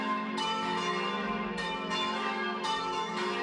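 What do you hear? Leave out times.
Full peal of four swinging church bells, tuned as a ring in G-flat, sounding all together.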